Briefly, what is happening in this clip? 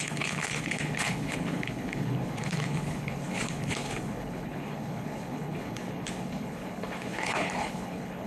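Paper tea-bag sachet crinkling and tearing as it is opened, in a cluster of crisp crackles.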